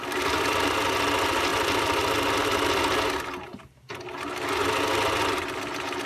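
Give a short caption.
Bernina 1010 home sewing machine stitching a straight seam through layered bag fabric.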